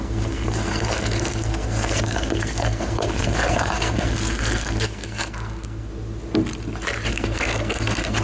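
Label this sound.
handling noise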